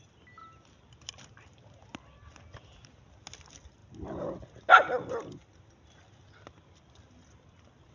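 A dog barks once about halfway through, a drawn-out bark in two parts. A few sharp snaps of dry twigs come before it.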